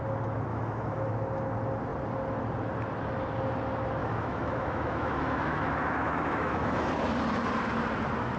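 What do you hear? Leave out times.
Steady outdoor road-traffic noise.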